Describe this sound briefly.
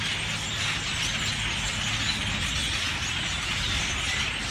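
A large flock of birds calling all at once from the trees, a dense, steady chatter with no pauses.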